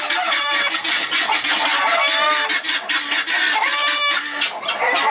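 A chorus of farmyard birds calling all at once: dense, rapid clucking and chattering from chickens and guinea fowl, with louder drawn-out calls breaking through about four times.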